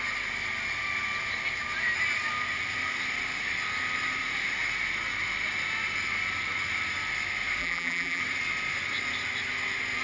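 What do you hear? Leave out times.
Amphibious truck's engine running steadily as it motors through the water, with water rushing along the hull.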